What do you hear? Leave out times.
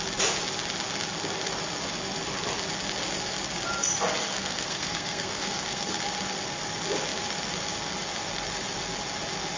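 Laser marking machine engraving a stainless steel vase.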